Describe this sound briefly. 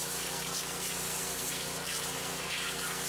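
Gas-engine pressure washer running with a steady hum, its high-pressure spray hissing as the wand blasts mud and water loose in a flooded hole.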